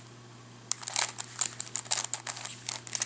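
Plastic Witeden 3x3 Mixup Plus puzzle cube being twisted by hand: a quick, irregular run of small clicks and clacks as its layers turn, busier from about half a second in.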